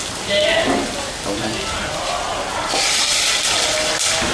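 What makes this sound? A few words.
sizzling oil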